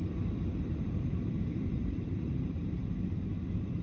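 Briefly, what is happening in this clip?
Steady low cabin drone inside a Boeing 737-700 in flight: airflow over the fuselage and the CFM56-7B turbofan engines, heard from a forward window seat, with a faint steady hum.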